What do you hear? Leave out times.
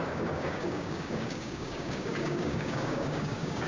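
Manual push floor sweeper rolling across a concrete floor, its brushes sweeping up scattered small debris with a steady rumble and a crackle of bits being picked up.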